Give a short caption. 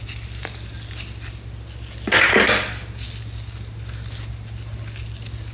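Slime being scraped out of small plastic cups and handled in a glass dish: scattered soft clicks and sticky crackles.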